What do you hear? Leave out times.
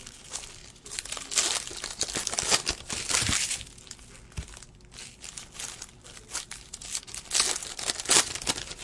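Plastic wrappers of Panini Donruss basketball card packs crinkling in the hands.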